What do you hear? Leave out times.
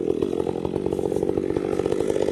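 Two-stroke chainsaw cutting into a tree trunk. It runs at high revs with a couple of brief dips.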